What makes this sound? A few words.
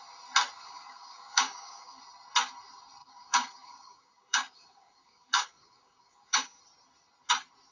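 timer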